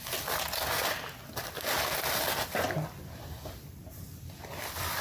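Rustling and light knocks of packaging and paper being handled, busiest in the first three seconds and quieter afterwards.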